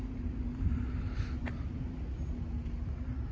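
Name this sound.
vehicle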